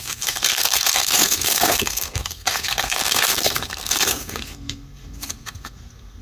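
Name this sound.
foil wrapper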